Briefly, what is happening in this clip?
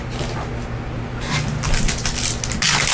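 Foil wrapper of a trading card pack being torn open and crinkled by hand.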